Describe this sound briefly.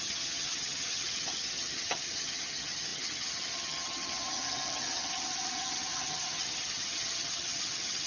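CNC milling machine's end mill cutting linen phenolic.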